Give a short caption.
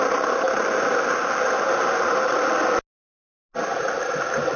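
Muffled underwater noise picked up by a camera held below the surface while snorkelling.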